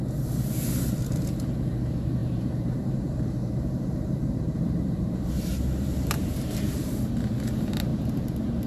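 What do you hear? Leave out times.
Low, steady rumble of a car's engine and tyres heard from inside the cabin in slow traffic.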